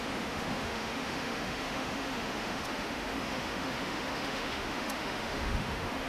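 The Great Lakes freighter Lee A. Tregurtha passing close by through broken ice: a steady rushing noise of water and ice along the hull, with a faint low hum from the ship's machinery.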